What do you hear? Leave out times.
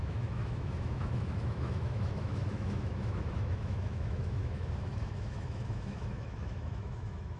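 Class 55 (LDH 125) and ex-DB class 233 'Ludmilla' diesel locomotives, with its 12D49M engine, hauling a works train.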